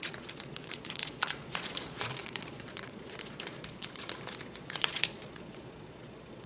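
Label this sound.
plastic bag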